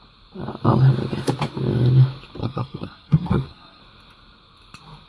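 A man's voice making wordless sounds for about two seconds, then a few shorter ones, with light clicks of die-cast toy cars being handled on a wooden table near the end.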